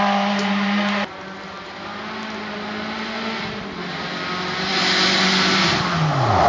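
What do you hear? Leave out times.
Rally cars at full throttle on a special stage, in several short takes. Engines rev hard up and down through gear changes.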